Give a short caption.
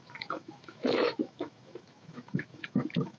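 Close-miked wet chewing and lip smacks of someone eating soft dal khichdi, with squelching from fingers mixing the rice and lentils on a steel plate. Scattered short clicks.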